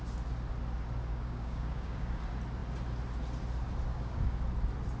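Thunderstorm ambience: a steady low rumble with a light hiss over it, and no single sharp thunderclap.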